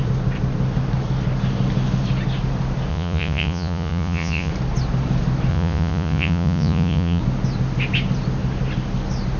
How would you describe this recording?
Abandoned village, Birds singing, Boats traveling, In the edge of the woods, Wind, Traffic Sound, Zoom H6 +Rode NT4